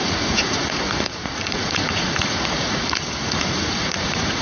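Steady rain falling, with sharp, irregular ticks of individual raindrops landing close by.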